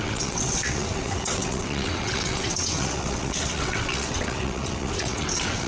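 Hands squeezing and turning raw chicken pieces coated in sauce and seasoning in a stainless steel bowl: scattered wet squelches and small clicks, over a faint steady hum.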